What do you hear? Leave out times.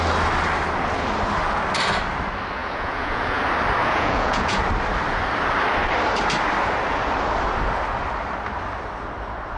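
Passing vehicles.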